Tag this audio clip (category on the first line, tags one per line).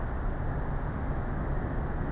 Soundscapes > Nature
data-to-sound
phenological-recording
Dendrophone
weather-data
alice-holt-forest
raspberry-pi
soundscape
nature
modified-soundscape
artistic-intervention
sound-installation
field-recording
natural-soundscape